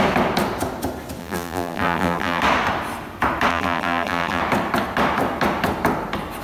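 Chef's knife chopping green herbs on a cutting board: a quick run of sharp knocks, about four or five a second, that thins out and stops shortly before the end.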